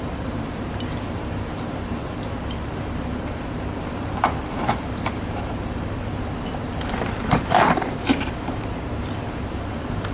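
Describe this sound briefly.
Small metallic clicks and clinks from pliers working a thin metal pin through a 3D-printed plastic suspension arm with a brass bushing.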